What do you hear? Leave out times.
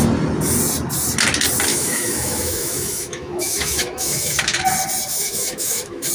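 Aerosol spray paint can hissing in repeated bursts, some short and some longer, as outline lines are sprayed onto a wall.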